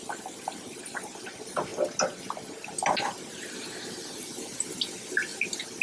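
Hot oil sizzling quietly in a frying pan around fried pork chops as they are lifted out with metal tongs, with scattered light pops and clicks. Excess oil drips off the chops back into the pan.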